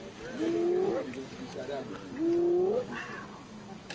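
Hyena calling twice: two drawn-out calls, each held steady and then rising in pitch at its end, one about half a second in and another about two and a half seconds in.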